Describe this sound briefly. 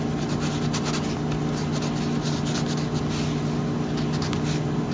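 Crayon scribbling on a colouring-book page: quick, repeated scratchy strokes of wax on paper, faint throughout.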